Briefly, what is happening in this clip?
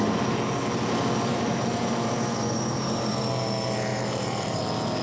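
Powerboat engine running at high speed while towing water skiers.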